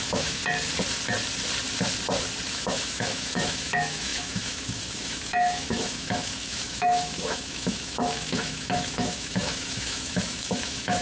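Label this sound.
stir-frying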